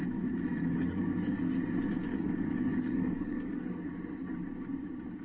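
Off-road vehicle's engine and drivetrain running, heard from under the chassis by the rear axle; it picks up about half a second in and eases off over the last few seconds.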